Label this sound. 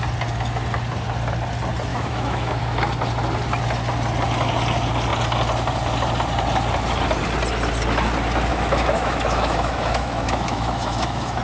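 diesel engine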